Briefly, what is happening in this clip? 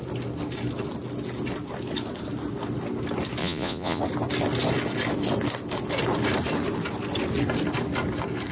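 Two lop-eared rabbits chewing fresh salad leaves.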